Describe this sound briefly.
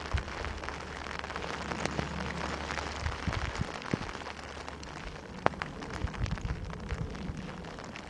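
Heavy rain falling: a steady hiss full of small drop ticks.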